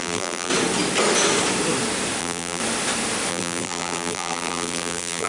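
Injection moulding machine running with the mould clamped shut: a steady hum broken by several short hissing bursts, with a knock just before the end.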